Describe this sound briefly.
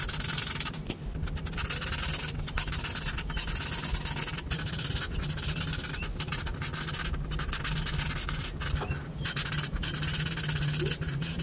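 Felt-tip marker rubbing back and forth across paper in repeated colouring strokes, a dry scratchy hiss broken by short pauses as the tip lifts. A faint steady low hum runs underneath.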